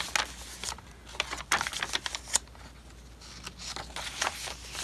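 Pages of a handmade paper junk journal being turned by hand: a scatter of short paper rustles and light taps.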